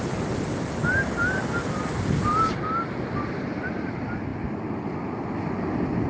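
Wind buffeting the microphone over surf washing onto a sandy beach, a steady rumbling hiss. A quick run of short, high chirps comes through between about a half and three and a half seconds in.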